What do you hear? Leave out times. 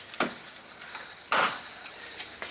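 Plastic push clips on a Subaru Crosstrek's upper grille trim panel snapping into place as the panel is pressed down.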